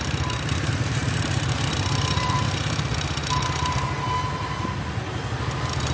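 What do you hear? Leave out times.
Street traffic of small motorbikes running and passing, heard as a steady low engine drone, with people's voices in the background.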